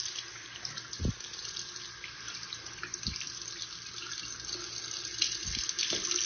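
Bathroom sink tap running, its stream splashing over a knee held beneath it and growing a little louder toward the end, with a few soft low thumps.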